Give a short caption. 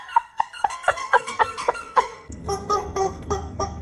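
Squeaky dog toy being squeezed and chewed.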